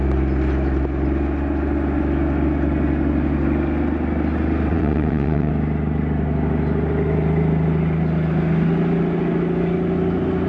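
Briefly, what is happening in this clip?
Darjeeling Himalayan Railway toy train's locomotive running close by as it climbs.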